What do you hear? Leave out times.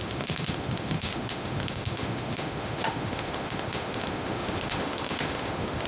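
Wood campfire crackling, with sharp pops at irregular intervals.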